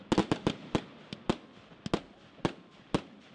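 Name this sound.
firework cake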